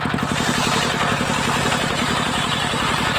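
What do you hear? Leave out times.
Large circular sawmill blade ripping a waru (sea hibiscus) log lengthwise, a loud steady cutting noise over the hum of the saw's drive.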